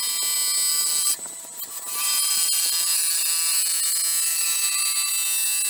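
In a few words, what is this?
wood lathe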